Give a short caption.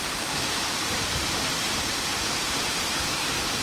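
Minoh Falls, a tall waterfall, plunging into its plunge pool: a steady, loud rush of falling water.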